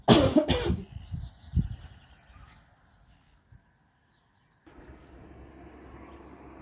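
A person coughing twice in quick succession, followed by a short thump. After a brief gap of dead silence, a faint steady background hiss with a thin high tone.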